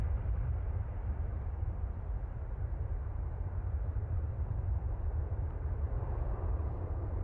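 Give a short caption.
Boeing 757's twin jet engines at full takeoff power as the airliner rolls past down the runway: a strong whine of several steady tones over a deep rumble.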